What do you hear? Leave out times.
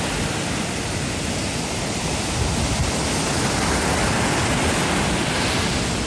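Ocean surf breaking and washing up a sandy beach.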